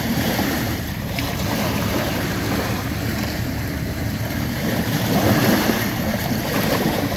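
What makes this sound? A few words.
sea waves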